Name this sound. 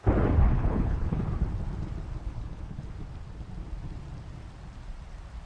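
thunderstorm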